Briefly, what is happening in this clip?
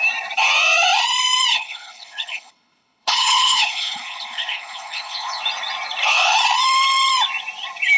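Parrot calls.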